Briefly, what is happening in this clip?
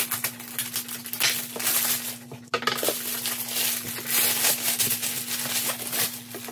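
Plastic and foam packaging wrap rustling, crinkling and tearing in irregular bursts as it is handled and pulled off a boxed electric die-cutting machine, with a few scissor snips through the plastic. A faint steady hum runs underneath.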